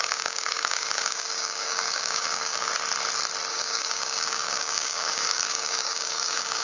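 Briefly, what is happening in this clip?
MIG welding arc burning steadily: an even, dense crackle with a faint steady hum under it.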